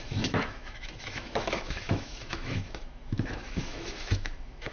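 Cardstock being folded back and forth along its score lines by hand, a string of irregular short crackles and taps of stiff paper creasing and knocking on the table.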